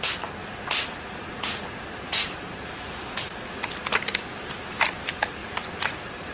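Fine-mist pump spray bottle spritzing hair, five quick hissing sprays about two-thirds of a second apart. From about three seconds in comes a run of small crackles and rustles.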